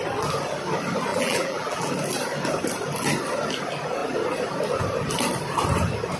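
Packing tape being torn off a cardboard shipping box and the flaps pulled open: rustling and scraping of cardboard and paper, with a few sharp snaps along the way.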